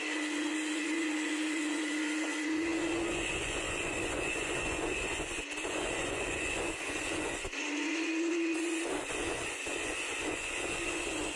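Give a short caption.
Angle grinder running with a cut-off disc, grinding into the threaded steel end of a spindle shaft: a steady motor hum under a harsh metal-grinding noise, in several stretches.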